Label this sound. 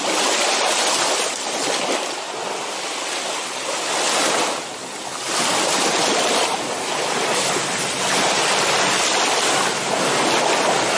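waves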